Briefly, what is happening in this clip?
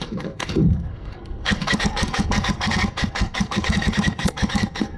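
Airsoft rifle firing.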